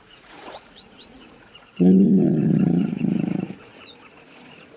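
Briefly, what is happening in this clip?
Hippopotamus calling: one long wavering bellow.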